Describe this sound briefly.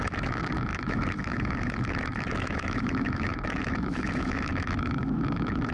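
Mountain bike riding fast over a rocky forest singletrack: a continuous rumble of tyres on stones with constant clattering and rattling of the bike, a steady high hum running underneath, and wind buffeting the action camera's microphone.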